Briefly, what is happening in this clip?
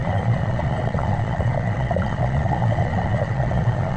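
Steady churning of circulating water in a fish tank, heard underwater: a constant low rumble with a bubbling hiss and a faint steady high whine.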